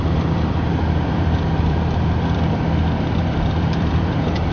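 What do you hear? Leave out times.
Car engine and road noise heard from inside the cabin while driving through snow.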